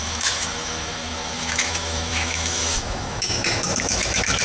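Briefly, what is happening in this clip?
A metal fork beating raw eggs in a small ceramic bowl.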